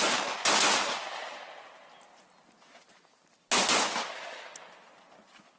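Handgun shots fired in quick pairs: two pairs within the first second, then after a pause of about three seconds another pair, each shot echoing and fading out across the range.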